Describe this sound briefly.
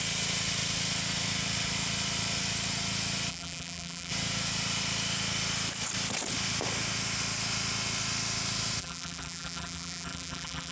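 Pressure washer running steadily, a constant mechanical drone made of several held tones.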